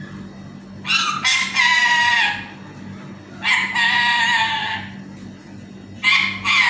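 Lutino Indian ringneck parakeet giving three loud, drawn-out calls, each over a second long.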